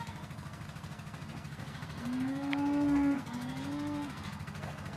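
A cow mooing twice, a long low call followed by a shorter one, over a steady low hum.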